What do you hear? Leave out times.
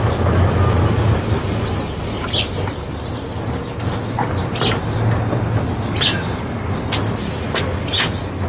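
A car's engine rumbling low as it pulls up and stops.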